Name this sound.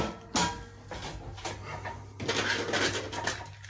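plastic drawer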